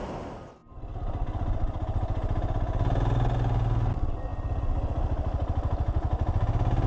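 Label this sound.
motorcycle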